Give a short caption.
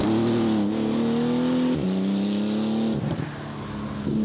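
Porsche 911 GT2 RS's twin-turbo flat-six engine at racing speed, its revs climbing and falling again and again through gear changes and braking.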